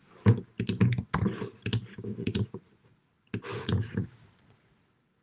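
Typing on a computer keyboard, with clicks: a run of quick keystrokes, a pause about two seconds in, another short flurry, then a single click near the end.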